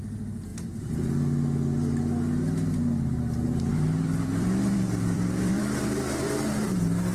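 Off-road 4x4's engine revving hard, its pitch climbing about a second in and then rising and falling repeatedly.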